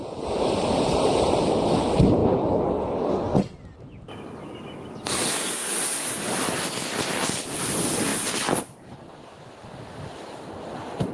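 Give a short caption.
Two E9 model rocket motors firing on a hand plane.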